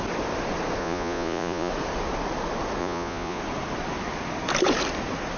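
Steady rush of flowing river current, with a brief splash about four and a half seconds in as the released fallfish goes into the water.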